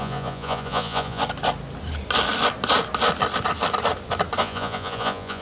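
Steel palette knife scraping and dragging oil paint thin across a canvas panel, a run of faint scratchy strokes.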